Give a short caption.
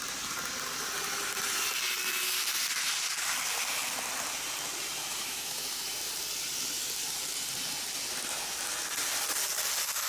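N-gauge model trains of the Shizuoka Railway A3000 and 1000 series running on the track: a steady hissing rattle of small wheels rolling on the rails.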